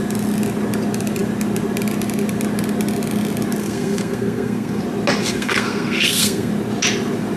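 Paper protective wrap being peeled off a new iPhone 15 Pro Max: faint fine crackling, then a few sharper clicks and a brief rustle from the wrap and the phone being handled. A steady low hum runs underneath.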